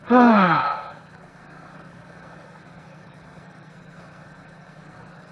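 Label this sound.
human voice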